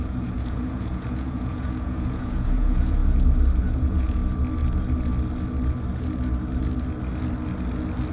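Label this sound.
soundtrack drone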